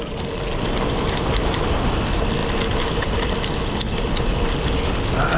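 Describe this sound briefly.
Gravel bike rolling along a dirt trail.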